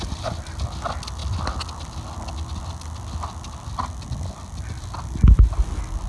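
Hoofbeats of a thoroughbred horse cantering on soft arena footing, a run of dull low thuds. Two loud thumps come close together near the end.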